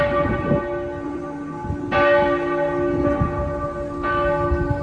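Church bell tolling: three strikes about two seconds apart, each ringing on and slowly fading.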